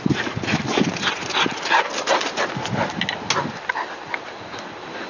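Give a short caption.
Two white German Shepherd puppies running and playing on snow and gravel: quick, irregular crunching paw steps mixed with their panting breaths.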